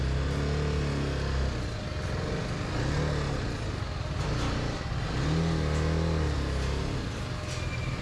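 Sports motorcycle engine idling and revved three times with short throttle blips, the pitch rising and falling back over about a second each time.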